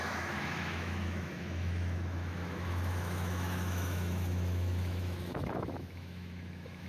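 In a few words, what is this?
diesel train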